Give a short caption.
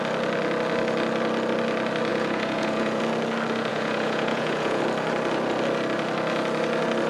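Ryobi battery-powered pump sprayer's motor running steadily while pre-spray is sprayed onto carpet.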